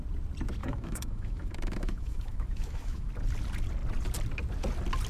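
Wind buffeting the microphone with a steady low rumble, over choppy water lapping against a kayak hull, with a few light knocks.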